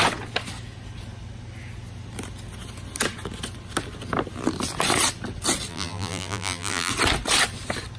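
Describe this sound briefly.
Brown kraft paper wrapping being torn and pulled off a cardboard box: irregular bursts of sharp ripping and crinkling rustle.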